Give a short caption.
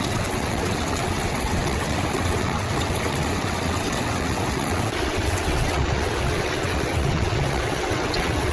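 Shallow mountain stream running over rocks and boulders: a steady rush of water.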